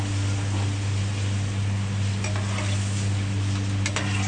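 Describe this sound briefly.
Gram-flour pakoras sizzling in hot oil in a frying pan, with scattered clinks and scrapes of a metal slotted spatula against the pan, over a steady low hum.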